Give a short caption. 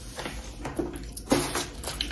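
Handling noise from a cardboard gimbal box and a folded smartphone gimbal being moved in the hands: light rustles and taps.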